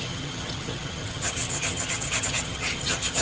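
Precision tip of a glue bottle rubbing along cardstock as glue is applied: a quick run of short strokes, several a second, starting about one and a half seconds in.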